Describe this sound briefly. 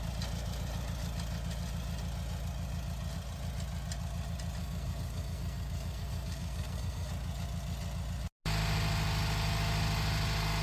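The 18-horsepower twin-cylinder engine of a 1987 Huskee garden tractor running steadily at idle, with an even low pulse.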